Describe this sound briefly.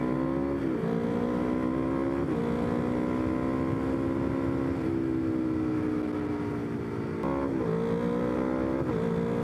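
Honda CBR250RR parallel-twin engine heard from the rider's seat while under way.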